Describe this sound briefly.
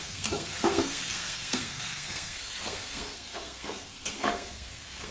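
Metal spatula stirring and scraping a thick taro and moong dal mash in a metal kadai over a gas flame, with a steady frying sizzle. A few separate knocks come first.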